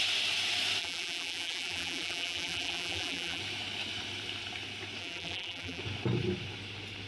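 Boiling water poured from a kettle onto rice in a hot pot, hissing and sizzling as it hits, loud at first and slowly dying down.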